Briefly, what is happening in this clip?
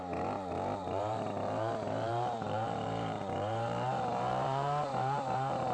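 Two-stroke chainsaw running at full throttle while cutting into the base of a tree trunk. Its engine note rises and dips again and again as the chain bites into the wood and frees up.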